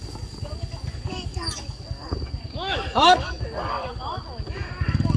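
Players calling out across a football pitch, one loud shout about two and a half seconds in, over a low, uneven rumble that gets louder near the end and a steady high-pitched tone.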